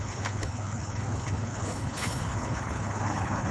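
Steady outdoor background of wind on the microphone with a low rumble and a faint steady insect hum. Two light clicks come about half a second and two seconds in.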